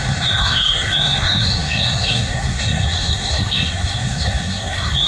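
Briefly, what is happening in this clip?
Small birds chirping repeatedly in short, quick, high notes over a steady low outdoor background rumble.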